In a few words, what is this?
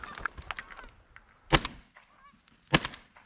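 shotgun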